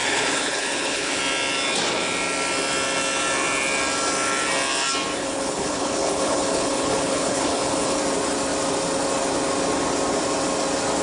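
Planer-thicknesser running and planing a rough-sawn tulipwood board, a loud steady cutting noise with a high whine; the cutting ends about five seconds in and the machine runs on without load.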